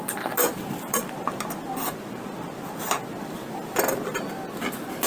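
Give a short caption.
Scattered sharp clicks and light clinks of small hard objects handled on a workbench: a steel angle piece, a plastic template and a marker pen being set down and moved.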